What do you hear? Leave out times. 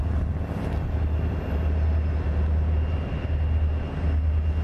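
Diesel locomotives of a loaded coal train rumbling steadily as they approach.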